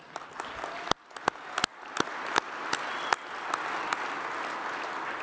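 An audience applauding. A few scattered claps come first, then within a couple of seconds it swells into steady full applause.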